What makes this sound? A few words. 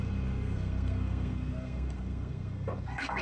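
chicken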